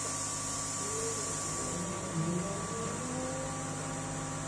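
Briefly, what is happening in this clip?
Sculpfun diode laser engraver running a cut: a steady fan hiss.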